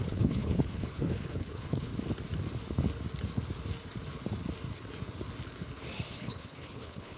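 Wind buffeting the microphone over tyre noise from a bicycle rolling along an asphalt road, with irregular small knocks and rattles.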